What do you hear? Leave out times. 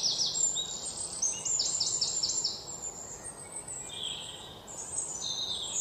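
Small birds chirping and trilling: high-pitched calls in quick pulsed runs that come and go in waves, with a few falling notes, over a faint steady hiss.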